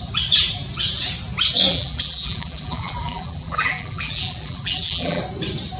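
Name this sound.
monkey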